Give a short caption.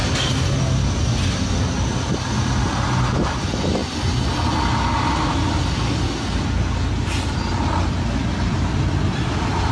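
Several cars and a truck drive slowly past one after another with their engines running at low speed.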